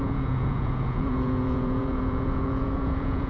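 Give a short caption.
Motorcycle engine heard from on the bike.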